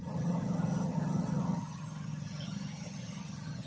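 A motor running steadily with a low, even pulse. It is loud for about the first two seconds, then noticeably quieter.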